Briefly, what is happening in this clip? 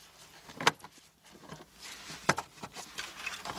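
Irregular sharp clicks and knocks of plastic as the fuel pump module's plastic lock ring is worked round by hand in the tank opening, about ten in all. A steady low hum runs underneath.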